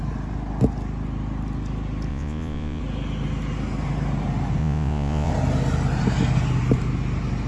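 A steady low engine hum that swells for a few seconds past the middle. Over it, a sharp knock about half a second in and another near the end as a twist-lock shore-power plug is fitted into a camper's power inlet.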